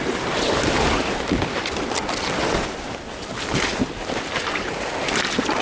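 Footsteps squelching and sloshing through a waterlogged bog, in uneven steps.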